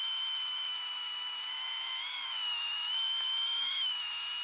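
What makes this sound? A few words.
chainsaw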